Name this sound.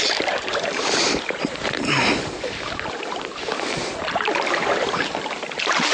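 water splashing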